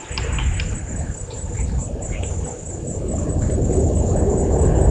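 Insects chirring in a steady, fast-pulsing high trill, with a few short bird chirps in the first two seconds. A low rumbling noise builds from about halfway and becomes the loudest sound.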